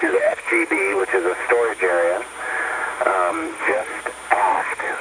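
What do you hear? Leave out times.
A person talking over a radio link, the voice thin and narrowed, with a faint steady high-pitched tone behind it.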